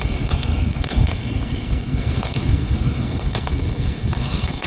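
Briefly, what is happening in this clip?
Wood fire crackling with irregular sharp pops, and sausages and shrimp sizzling on a grill grate over it, above a steady low rumble.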